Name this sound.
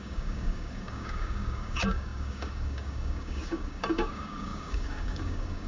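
pouring liquid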